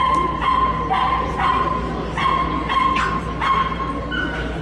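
A dog whining in a string of high, held cries, one after another with short breaks.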